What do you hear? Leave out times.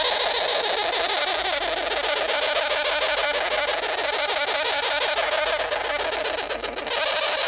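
Sugar glider crabbing inside its fleece pouch: a loud, continuous crackling buzz, the defensive noise of an upset sugar glider that doesn't want to be handled.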